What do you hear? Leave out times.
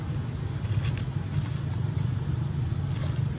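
Dry leaf litter crackling a few times as a baby macaque's hand picks through it, over a steady low rumble.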